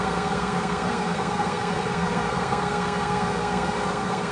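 A small machine running with a steady hum and hiss, several steady tones held without change.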